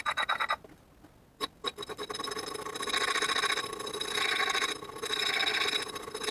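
A small needle file rasping against the metal handle joint of an old flat iron, with a faint metallic ring. Quick back-and-forth strokes, about five a second, stop about half a second in. After a short pause the filing resumes as a steadier scraping, breaks off briefly near the end, and starts again.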